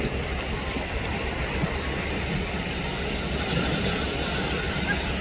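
Steady low drone of a boat's engine with wind buffeting the microphone.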